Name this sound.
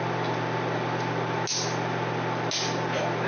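equipment hum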